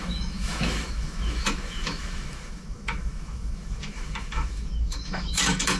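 Light metal clicks from handling the scarifier's handle bar and bolts during assembly, scattered and faint at first, then a second of louder, rapid clinking and rattling near the end.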